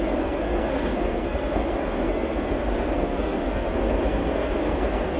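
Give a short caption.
A string of steel iron ore hopper cars rolling past, a steady rumble and rattle of wheels on rail that never lets up.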